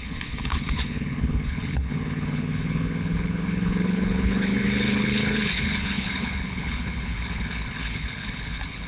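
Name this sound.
motorcycle engine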